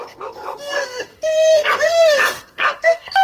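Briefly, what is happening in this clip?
Siberian husky howling and yowling.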